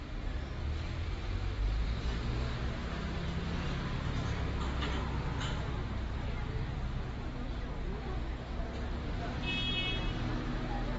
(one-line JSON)
{"title": "Minquan St., Hukou Township - walking in the Street", "date": "2017-01-18 11:15:00", "description": "walking in the Street, Traffic sound, Various street vendors", "latitude": "24.90", "longitude": "121.05", "altitude": "86", "timezone": "GMT+1"}